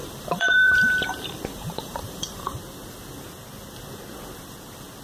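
A glass beer glass is tapped once in a toast, giving a sharp clink and a short ringing tone that fades over about a second. A few faint clicks of handling follow.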